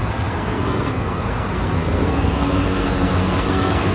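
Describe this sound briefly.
City street traffic.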